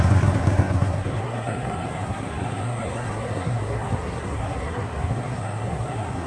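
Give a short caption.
Airport apron ambience around a parked Boeing 747-8F freighter.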